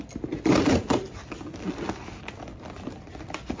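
Scissors slitting the packing tape on a cardboard shipping box, with the tape tearing and the cardboard rustling. The loudest rasp comes about a second in, followed by lighter scraping and small clicks.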